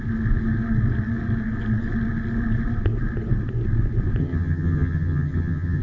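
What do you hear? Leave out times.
Bicycle rolling fast downhill on a paved road, heard through a handlebar-mounted camera's microphone: a steady rumble of wind and tyre noise, with scattered clicks and rattles from bumps in the road.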